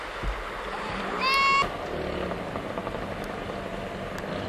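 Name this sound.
outdoor ambience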